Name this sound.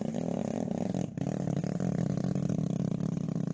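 motorized carrier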